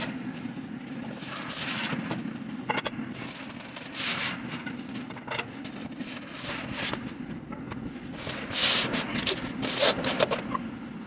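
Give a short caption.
Cardboard carton and packing being handled as flat-pack furniture parts are unpacked: irregular rustling, scraping and sliding of cardboard and paper, with a steady low hum underneath.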